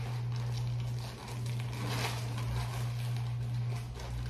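Black plastic trash bag rustling and crinkling as it is handled and shaken open, with a louder rustle about two seconds in, over a steady low hum.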